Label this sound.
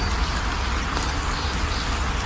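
nature ambience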